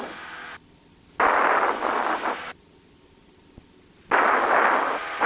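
Aircraft radio static from the tower frequency: three rushes of hiss, each about a second long, with short breaks between them.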